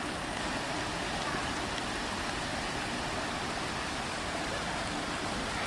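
Steady rush of water from a small river cascade pouring over rock into a pool.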